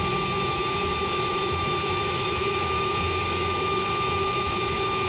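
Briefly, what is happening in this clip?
Bolt Buster induction heater running a heat cycle on a seized, rusted nut: a steady high tone with a few fainter steady tones above it, over an even fan-like hiss.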